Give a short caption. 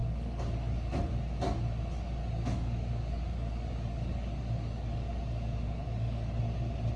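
Steady low machine hum.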